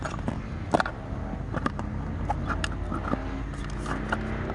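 Electric air pump running with a steady low hum, with several sharp plastic clicks as the valve cap on an inflatable boat's chamber is taken off and the pump nozzle is fitted into the valve.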